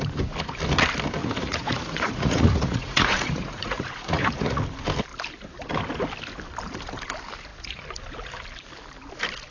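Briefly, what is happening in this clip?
Kayak paddle strokes: the blades dip and splash in the water in a quick, irregular rhythm, with water washing along the kayak's hull.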